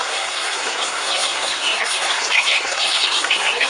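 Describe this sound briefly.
Small songbirds singing over the steady rush of running water, like a stream.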